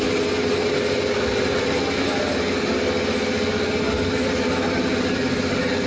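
A motorcycle engine idling steadily.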